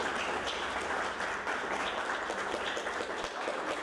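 A group of about twenty people applauding, many hands clapping at once in a dense, even patter.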